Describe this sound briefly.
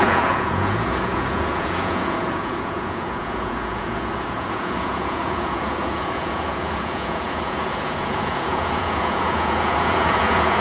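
Diesel buses running past in town traffic, with a steady low engine hum.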